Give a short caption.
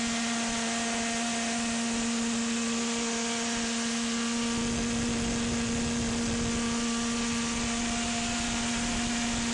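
Propane-fuelled stainless-steel valveless pulsejet engine running continuously with a loud, steady buzz at a fixed pitch, its tube glowing red-hot.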